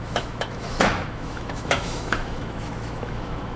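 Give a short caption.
Scattered clicks and light knocks of an ISA expansion card being seated in its slot and the metal computer chassis being handled, over a steady low hum.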